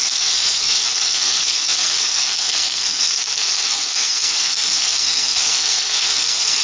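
Paneer tikka skewers sizzling in oil on a tawa, a steady hiss. It breaks off for a moment near the end.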